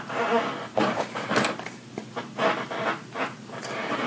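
A few light clicks and faint rustles of a mobile phone being picked up and handled.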